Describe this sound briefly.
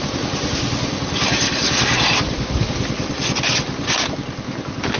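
Sheet of paper being sliced with a sharp high-speed steel knife, testing the edge: crisp swishes and paper rustles.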